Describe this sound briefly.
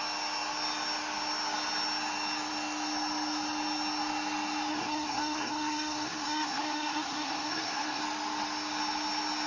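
Spindle motor of a homebuilt desktop CNC router running steadily with a whine.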